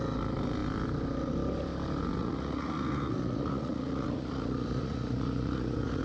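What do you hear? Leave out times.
ATV (quad bike) engine running steadily while riding a dirt track, loud and even.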